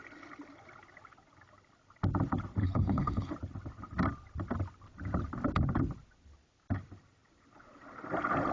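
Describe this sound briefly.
Kayak paddling on flat water.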